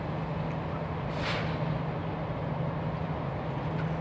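Coal freight train at a loading tower: a steady low hum over background rumble, with one short hiss about one and a half seconds in.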